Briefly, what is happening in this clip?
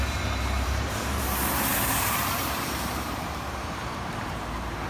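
City bus engine rumbling low as the bus pulls away along the street.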